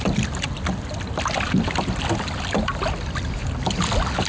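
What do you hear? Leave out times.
Wind buffeting the microphone over choppy water lapping and slapping against a kayak's hull.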